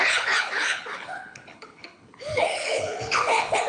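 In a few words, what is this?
child laughter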